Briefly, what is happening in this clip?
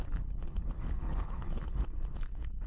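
Steady low rumble of a car driving, engine and road noise picked up inside the cabin by a dashcam.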